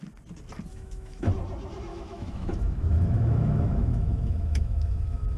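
Camper van's engine running, heard from inside the cab as a steady low rumble. It comes in abruptly about a second in and grows louder a second or so later.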